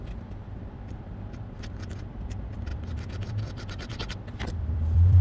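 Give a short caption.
Metal scraper blade scraping solder paste across a steel BGA reballing stencil, with short, scratchy strokes.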